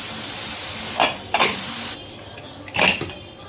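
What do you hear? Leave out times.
Steam hissing steadily out of an aluminium pressure cooker's vent as its whistle weight is lifted with a ladle to release the pressure.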